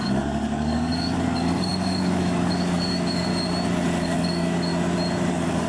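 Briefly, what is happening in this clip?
Caterpillar D6R XL bulldozer's diesel engine working hard as the dozer pushes brush and logs, its pitch sagging and recovering several times as the load comes on and eases. A high whine comes and goes over the engine.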